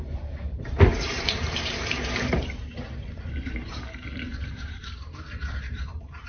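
Bathroom sink tap turned on about a second in and running for about a second and a half, then going off, followed by faint scrubbing of a toothbrush.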